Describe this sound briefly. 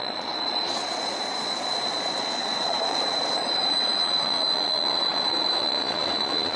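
Battery-electric Inekon Trio streetcar approaching and rolling past close by.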